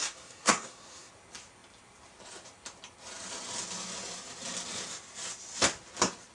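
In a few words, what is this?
cardboard box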